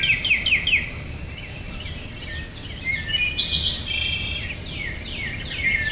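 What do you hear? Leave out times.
Woodland songbirds singing one after another: fast repeated chirps and trills.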